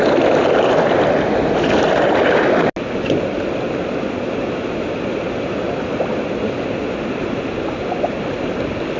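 Water rushing and splashing around a paddled canoe, then an abrupt cut about two and a half seconds in, after which a quieter, steady wash of river water continues.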